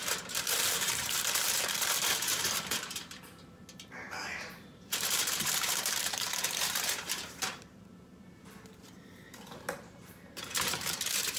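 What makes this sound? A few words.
aluminum foil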